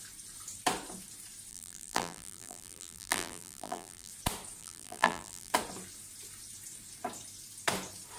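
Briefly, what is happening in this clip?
Hands kneading and beating raw minced chicken against a plate.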